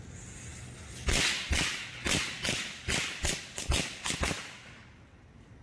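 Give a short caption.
A string of World Class Class Crackers firecrackers going off.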